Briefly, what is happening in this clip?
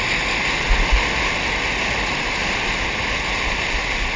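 Water rushing and splashing past a surfboard riding a wave, picked up close by a microphone on the board, with a few dull knocks.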